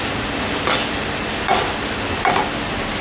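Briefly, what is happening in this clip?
Milk and blue cheese sauce sizzling and bubbling steadily in a non-stick frying pan over medium heat.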